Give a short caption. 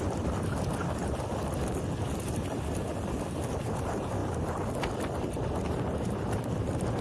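Wind buffeting the microphone of a phone carried on a moving bicycle, a steady rushing noise, with many small clicks and rattles scattered through it.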